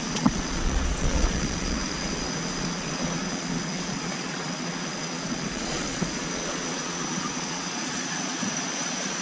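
Shallow creek water running steadily over rocks. A hand splashes in the water a couple of times near the start.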